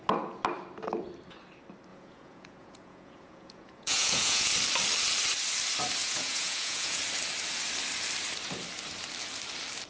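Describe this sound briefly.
A run of kitchen sounds. It opens with a stone pestle knocking and grinding chiles and tomatoes in a volcanic-stone molcajete.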